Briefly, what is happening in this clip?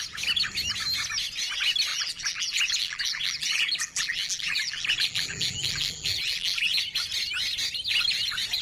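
Dense, unbroken chorus of many small songbirds chattering, chirping and trilling at once, mixed together as a bird-trapping lure ('suara pikat') meant to draw wild birds in.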